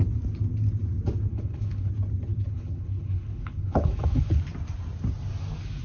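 Kittens moving about and playing: scattered soft taps and scuffles over a steady low hum, with a brief louder clatter about four seconds in.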